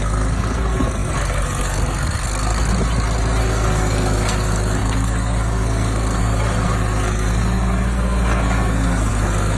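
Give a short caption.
Case 445CT compact track loader's diesel engine running under load as it pushes gravel and raises its bucket.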